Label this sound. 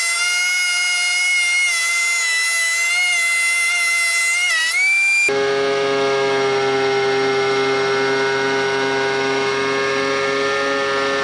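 thickness planer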